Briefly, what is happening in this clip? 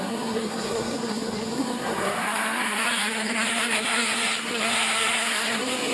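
Motors and propellers of an FPV model aircraft buzzing at a steady pitch, heard from the onboard camera, with wind rushing over the microphone.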